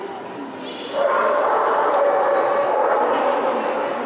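Dog barking and yipping with voices around it; a loud, dense stretch of sound starts about a second in and fades after about two seconds.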